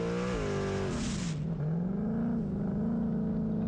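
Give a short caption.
Performance car engine revving hard under acceleration, its pitch climbing and dropping in several steps as it shifts.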